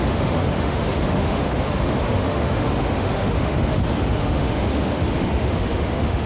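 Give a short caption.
A river rushing over a wide waterfall and rocky rapids: a steady, dense roar of water.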